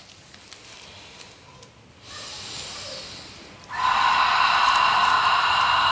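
A woman's breathing: a faint breath in, then about three and a half seconds in, a loud, steady breath out through the open mouth, a Pilates exhale.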